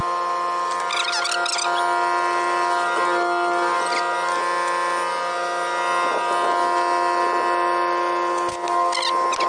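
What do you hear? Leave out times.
Electric air compressor running with a steady low motor hum, building air to fill the bus's empty air system.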